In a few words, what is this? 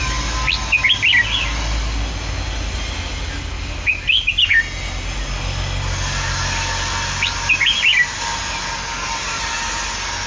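bulbul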